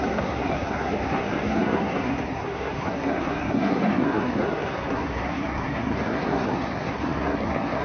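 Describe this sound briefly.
A tractor-driven Dasmesh paddy thresher running under load as rice sheaves are fed in: a loud, steady mechanical din of the threshing drum and the tractor engine, with a steady hum underneath.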